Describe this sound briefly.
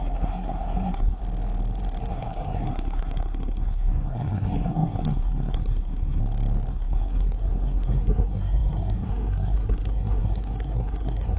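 ATV engine running at a steady pitch while riding.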